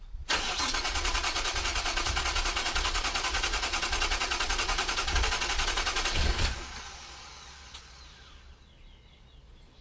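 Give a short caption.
Mazda KL-DE 2.5-litre V6 on its first start after being fitted.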